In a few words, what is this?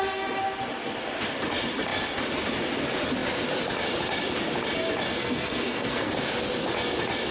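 train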